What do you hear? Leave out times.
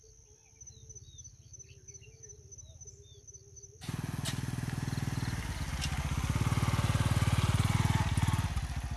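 Engine of a small Suzuki step-through motorbike running and getting louder as it approaches.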